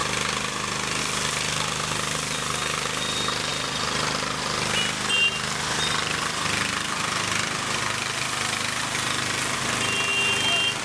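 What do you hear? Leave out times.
Busy roadside: people talking over a steady engine hum.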